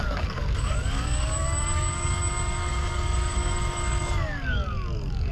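Brushless electric motor and propeller of an E-flite P-51 Mustang 1.2 m RC plane taxiing: a whine that rises in pitch about a second in, holds steady, then winds down over the last second and a half as the throttle is pulled back. A steady low rumble runs underneath.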